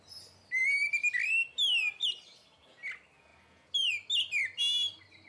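Oriental magpie-robin singing loud, clear whistled phrases of gliding and falling notes, in two bouts with a short pause between: one starting about half a second in, the second starting about three and a half seconds in and ending with a quick run of short repeated notes.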